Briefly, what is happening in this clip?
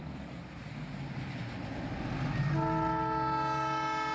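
EMD SW1200 switcher locomotive's 12-cylinder diesel engine running with a steady low drone as it rolls past.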